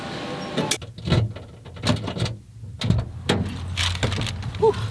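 A sharp click about a second in, then a handful of separate knocks and thumps, with a low steady hum setting in about halfway through.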